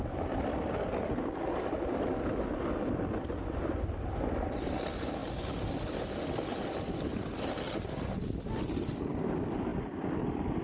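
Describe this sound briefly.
Snowboard sliding and scraping over icy, hard-packed snow, with wind rushing on the microphone; the scraping grows and fades a few times along the run.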